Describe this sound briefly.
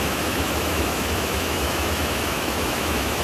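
Steady rush of water from a rocky creek, an even hiss with no pauses.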